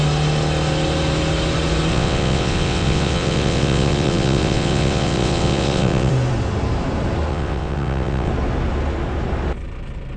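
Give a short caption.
Volkswagen Rabbit (Mk1 Golf) turbodiesel engine heard from inside the cabin during a full-throttle drag-strip pass. The engine note rises and drops several times through the gears, holds high on a long pull.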